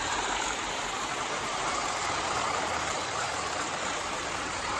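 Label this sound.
model train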